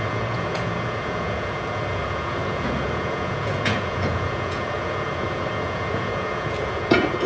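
Multipro 450-watt IGBT inverter welding machine switched on and idling, its cooling fan running with a steady, smooth whir and a thin steady high tone. There is a short sharp sound about halfway, and two brief louder sounds near the end.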